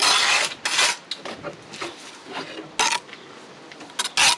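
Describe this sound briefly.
Bricklayer's steel trowel knocking, tapping and scraping on concrete blocks and mortar as blocks are bedded in: an irregular run of sharp clinks and knocks.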